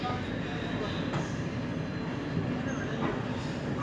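Passenger train pulling out slowly, with the steady running noise of the coaches' wheels on the rails.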